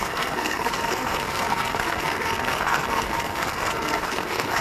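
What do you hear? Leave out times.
CC204 diesel-electric locomotive engine idling steadily, with a constant high whine over the engine noise.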